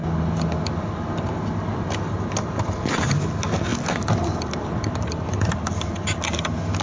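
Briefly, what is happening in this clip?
Camera handling noise.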